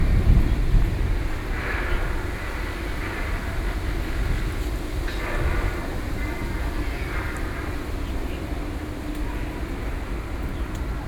Yangpu District, Shanghai - in the road
walking in the Street, Suburbs, Traffic Sound, Beat sound construction site, Binaural recording, Zoom H6+ Soundman OKM II
25 November 2013, 10:23